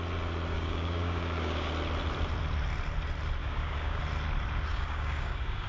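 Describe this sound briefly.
International Harvester tractor's diesel engine running steadily under load while pulling a plough, a continuous deep drone with a thin, wavering high whine above it.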